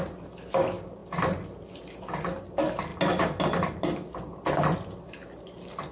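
Spatula stirring a saucy ground-beef and vegetable mixture in a stainless steel skillet: wet, squelching scrapes in irregular strokes about twice a second, thinning out near the end.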